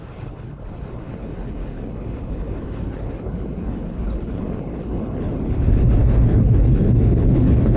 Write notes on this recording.
Recording of trains on "Red Bridge" in Bratislava, at this location railway line leads through city forest. Passenger train, freight trains.